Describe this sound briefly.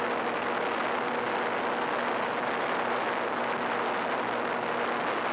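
Electric motor and propeller of an FPV Raptor radio-controlled plane running at a constant steady pitch in flight, mixed with heavy wind rush over the onboard camera.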